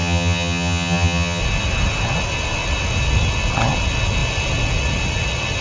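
Steady background noise: a low rumble and an even hiss, like wind on the camera microphone, with no clear event.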